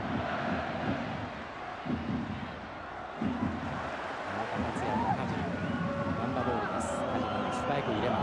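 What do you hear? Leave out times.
Football stadium crowd noise: a steady mass of supporters' voices, with chanting that rises and falls in pitch.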